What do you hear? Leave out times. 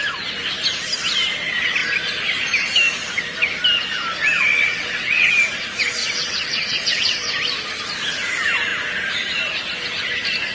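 Many small birds chirping and twittering together without pause, over a faint steady hum.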